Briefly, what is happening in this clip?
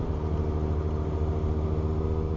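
Motorcycle engine running under way, its pitch climbing steadily through each gear and dropping back at several gear changes.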